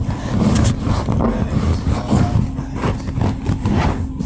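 Fabric rustling and scraping as a throw is tucked in around a sofa cushion by hand, with small handling bumps and one sharper knock about one and a half seconds in.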